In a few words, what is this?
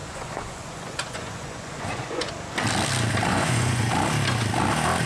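motorcycle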